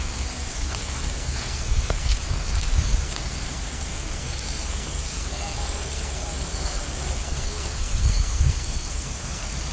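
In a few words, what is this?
insect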